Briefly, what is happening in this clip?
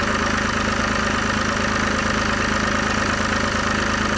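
David Brown tractor engine running at a steady speed close by, driving the trailer crane's hydraulics as it lifts a large tamarack log.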